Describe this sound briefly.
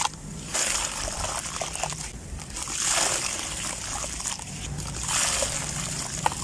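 Dry gritty chunks crumbled by hand into a bucket of water: crackling, crumbling grit pouring and trickling into the water with sloshing, in repeated swells.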